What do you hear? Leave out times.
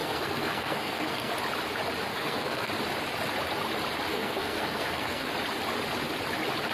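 Mountain stream flowing over and around boulders: a steady, unbroken babble of running water.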